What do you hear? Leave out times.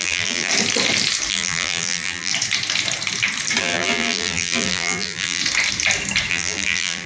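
Chebakia dough pieces deep-frying in a pan of hot oil: a steady crackling sizzle.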